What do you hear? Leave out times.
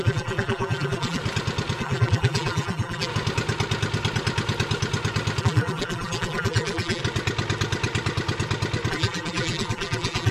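A motorized outrigger boat's (bangka's) engine running.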